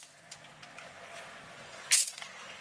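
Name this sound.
sticks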